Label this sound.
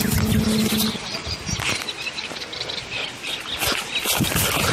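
footsteps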